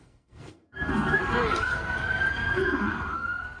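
Siren wailing over a steady rumble, starting about a second in, its high tone sliding slowly down.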